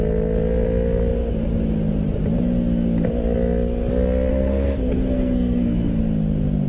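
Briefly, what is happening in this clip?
Yamaha R3's parallel-twin engine under way, heard from the bike.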